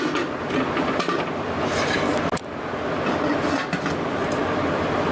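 Aluminium idli steamer clinking and knocking as cut potato pieces are set on its perforated plate and the domed lid is put on, a string of sharp metal clicks over a steady hiss.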